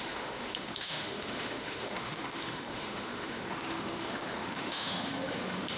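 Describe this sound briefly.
Tiered stone fountain trickling and dripping steadily.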